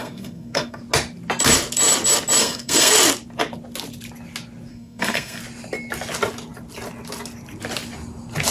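A cordless drill-driver runs in a few short bursts, driving a screw into a plastic terminal block, just after a sharp knock about one and a half seconds in. Light clicks of small parts being handled follow.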